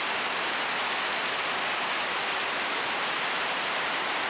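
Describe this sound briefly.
Heavy rain pouring down in a steady, loud hiss that holds unchanged throughout.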